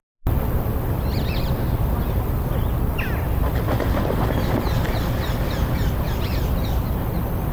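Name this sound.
deer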